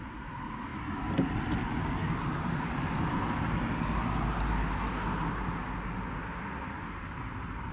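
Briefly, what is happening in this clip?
Road traffic passing: a steady rush of tyres and engines that swells and fades slowly.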